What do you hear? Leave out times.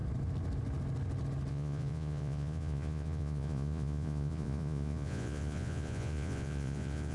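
Aircraft engine running steadily, heard from on board: a constant low drone with a noisy rush over it. The tone and loudness jump suddenly several times, where one stretch of recording gives way to another.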